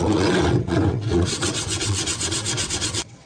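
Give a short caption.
Sandpaper rubbed by hand on the steel parts of a TT-30 pistol in rapid back-and-forth strokes, stopping briefly a few times.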